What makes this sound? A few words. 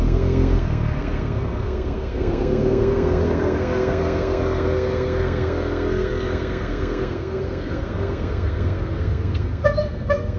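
vehicle engine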